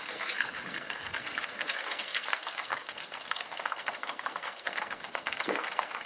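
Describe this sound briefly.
Battered pollock fillet sizzling and crackling in hot frying fat.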